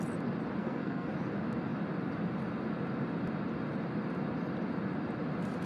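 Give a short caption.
Steady droning noise inside a passenger jet's cabin in flight, from the engines and the air rushing past the fuselage, even and unchanging in level.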